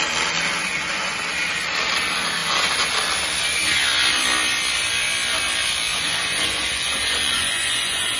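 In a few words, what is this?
angle grinder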